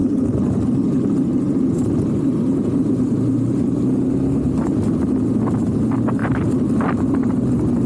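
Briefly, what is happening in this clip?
Italika motorcycle being ridden along a street.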